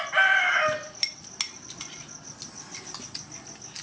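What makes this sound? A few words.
rooster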